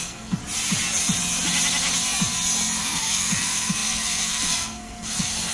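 Steady high-pitched buzzing of insects, dipping out briefly twice, over short low notes falling in pitch about twice a second.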